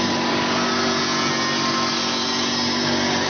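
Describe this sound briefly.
Wanrooe PNMD-1400 blade sharpening machine's grinding head running against a straight steel crusher blade under coolant: a steady, loud grinding hiss over a steady motor hum.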